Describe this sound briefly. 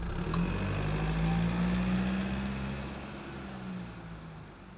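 Car engine starting.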